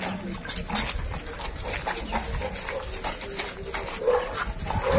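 A dog on a leash whining briefly a few times near the end, over scattered steps on a gravel street and a low wind rumble on the microphone.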